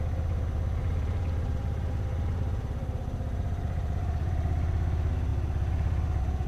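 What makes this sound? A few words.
golf cart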